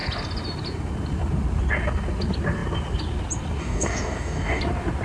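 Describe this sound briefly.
Small birds chirping in short scattered notes, over a steady low rumble.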